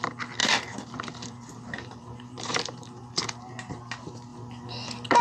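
Plastic candy wrappers crinkling and rustling in a few short, scattered bursts as the candies are handled.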